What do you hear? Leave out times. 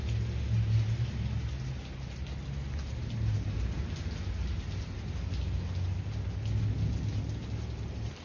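Steady patter of falling water.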